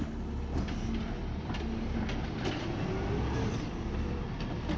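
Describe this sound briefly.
Peterbilt 520 garbage truck with a McNeilus AutoReach automated side arm, its engine revving up and down several times to drive the hydraulics as the arm grabs, lifts and dumps carts, with clanks of carts and arm against the truck.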